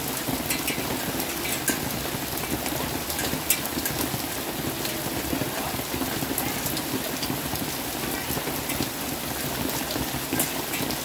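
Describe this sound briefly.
Steady rain falling, with close drops ticking.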